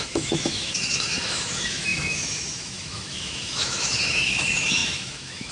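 Birds chirping in short, high calls scattered throughout, over steady outdoor background noise, with a few soft taps about half a second in.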